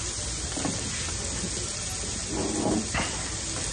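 Onions sautéing in a frying pan, a steady sizzle. A brief soft knock of handling comes about three seconds in.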